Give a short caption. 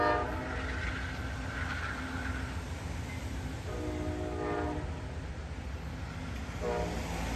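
GE Genesis locomotive air horn on an Amtrak Downeaster sounding two long blasts, one short and one long, the grade-crossing signal, over the steady low rumble of the train pulling out.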